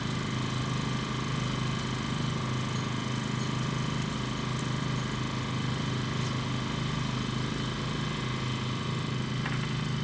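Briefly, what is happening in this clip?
An engine idling steadily: a low, even hum with a few thin steady tones above it.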